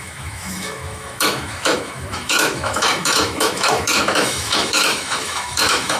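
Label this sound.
hand tools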